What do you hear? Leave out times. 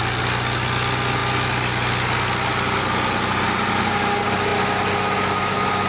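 Fiat 640 tractor's four-cylinder diesel engine running steadily, driving a thresher through its PTO shaft, with the thresher's drum and belt pulleys running along with it.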